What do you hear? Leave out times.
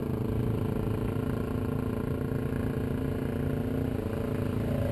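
Motorcycle engine heard from a camera mounted on the bike.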